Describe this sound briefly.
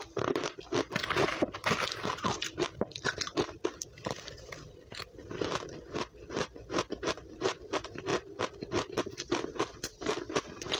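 Close-miked chewing of matcha-dusted powdery ice, a rapid, steady run of crisp crunches.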